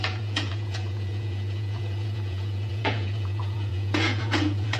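Spoon clinking and scraping against a stainless steel steamer pot while stirring steamed basmati rice: a handful of sharp clicks, clustered near the start and again in the last couple of seconds. This is the mid-steaming stir that lets the rice cook evenly. A steady low hum runs underneath.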